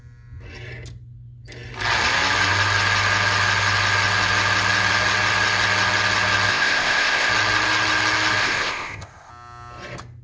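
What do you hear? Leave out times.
American Flyer 290 Pacific toy steam locomotive's electric motor and gearing running, freshly serviced with new brushes.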